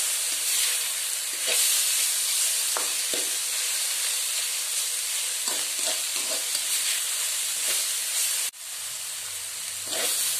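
Shredded chayote stir-frying in a wok: a steady sizzle, with a metal spatula scraping and knocking against the pan every second or two. It breaks off suddenly about eight and a half seconds in and comes back quieter.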